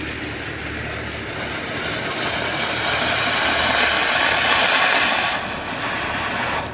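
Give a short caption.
Flower pot fireworks (ground fountains) burning.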